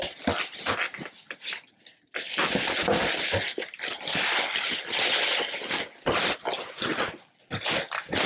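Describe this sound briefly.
Plastic wrapping crinkling and a cardboard box rustling and scraping in irregular handling noises as a plastic-wrapped heat press is worked out of its tightly packed shipping box.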